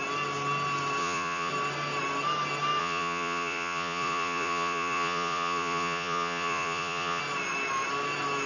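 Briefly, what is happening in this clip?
Portable handheld washing machine's 350-watt electric motor running steadily while it churns clothes in a bucket of water, a high whine that wavers slightly in pitch.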